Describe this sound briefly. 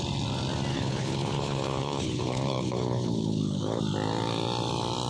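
Motorcycle engine revving hard through loose sand, its pitch rising and falling.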